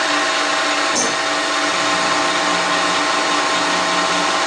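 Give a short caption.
Optimum MB4 mill-drill spindle turning a 40 mm shell mill at 300 RPM, milling across an aluminium casting. A loud, steady running noise with several steady whining tones.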